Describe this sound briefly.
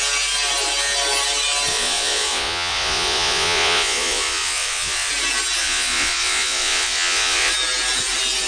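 Electric angle grinder sanding the freshly cut edge of a stainless steel sheet.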